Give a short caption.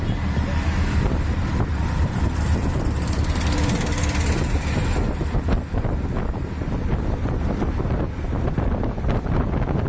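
Riding in an auto rickshaw at speed: its small engine running steadily under rushing wind on the microphone and the noise of passing traffic.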